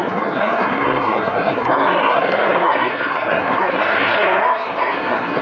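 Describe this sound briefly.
F/A-18 Super Hornet's twin General Electric F414 turbofan engines running in a loud, continuous jet roar overhead. The tone wavers and sweeps up and down as the jet moves across the sky.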